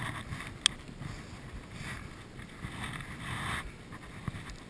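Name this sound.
water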